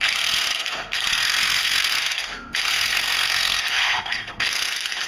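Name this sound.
impact wrench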